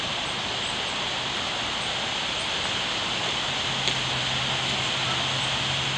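Outdoor ambience: a steady background hiss with faint, high chirps repeating about twice a second. A low steady hum joins about three and a half seconds in.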